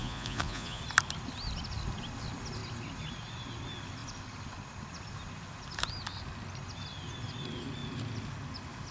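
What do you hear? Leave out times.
Hoofbeats of a ridden horse moving over turf, with a low rumble under them.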